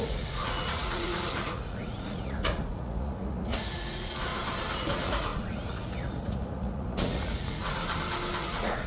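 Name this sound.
paint sprayer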